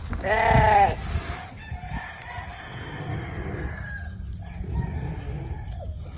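A single short animal call about half a second in, a pitched cry that rises and then falls over about half a second, over a low steady rumble.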